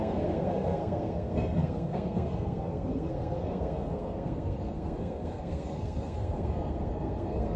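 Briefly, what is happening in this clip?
Inside an MBTA Orange Line 01200-series subway car built by Hawker Siddeley, riding along: a steady, loud rumble of wheels and running gear, with a few faint knocks over the rails.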